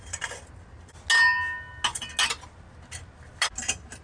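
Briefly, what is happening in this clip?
Light metal clicks, taps and scrapes of hand work on a car's exhaust and underbody.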